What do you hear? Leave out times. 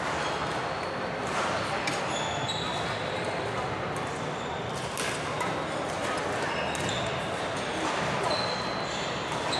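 Badminton play on a wooden hall floor: brief high squeaks of shoes on the court and sharp racket strikes on the shuttlecock, over steady chatter of people echoing in a large sports hall.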